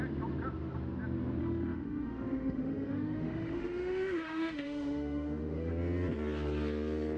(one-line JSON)
{"title": "Stapleton Ln, Leicester, UK - British Superbikes 2004 ... Qualifying ...", "date": "2004-07-17 10:50:00", "description": "British Superbikes 2004 ... Qualifying ... part one ... Edwina's ... one point stereo mic to minidisk ...", "latitude": "52.60", "longitude": "-1.34", "altitude": "107", "timezone": "GMT+1"}